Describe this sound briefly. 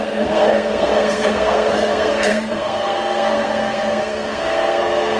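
Immersion blender running steadily as it emulsifies hollandaise sauce, with a few sharp clicks.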